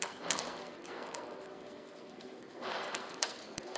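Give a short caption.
Irregular small clicks, scrapes and rustles of gloved hands handling stiff 12-gauge wire and a receptacle, with a screwdriver working on its terminal screws.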